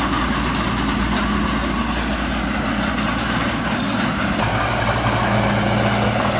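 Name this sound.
diesel engine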